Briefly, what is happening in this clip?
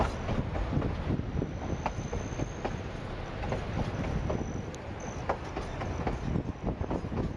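Narrow-gauge train heard from aboard, with the steady rumble and clatter of its wheels on the rails.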